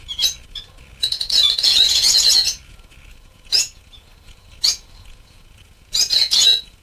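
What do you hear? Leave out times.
Rosy-faced lovebirds calling: high-pitched squeaky chirps.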